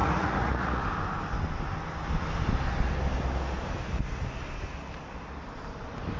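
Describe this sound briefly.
Wind rumbling on the microphone.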